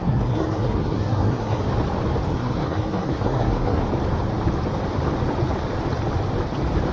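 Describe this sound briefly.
Honda Amaze sedan wading through a river: water rushing and splashing against the underbody and wheel arches over a heavy low rumble.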